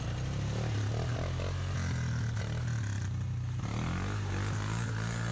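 Minibike and four-wheeler engines running under throttle on a muddy trail, the engine pitch rising and falling in the second half as the throttle is worked.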